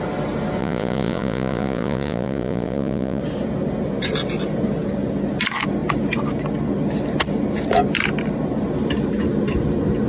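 A fan running with a steady hum, with a handful of sharp clicks and taps in the middle, the loudest about halfway through.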